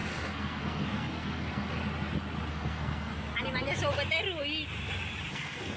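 Auto-rickshaw engine running steadily as it drives, heard from inside the open passenger cabin, with a low, even hum. A voice speaks briefly about three seconds in.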